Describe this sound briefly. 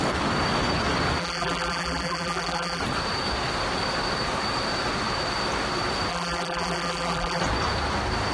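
A night insect trilling steadily on one high pitch over faint outdoor hiss.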